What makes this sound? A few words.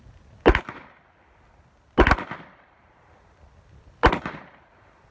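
handgun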